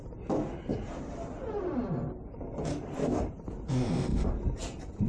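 A small dog whining with short falling whimpers, among scattered knocks and rustles.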